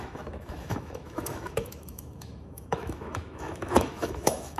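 A cardboard box being opened by hand: the flaps and packaging rustle and click, then scissors cut at the box's tape with a few sharp snips near the end.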